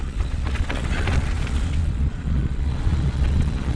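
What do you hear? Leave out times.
Mountain bike descending a dirt trail: tyres rolling over the ground and the bike clattering over bumps, with wind rumbling on the microphone throughout.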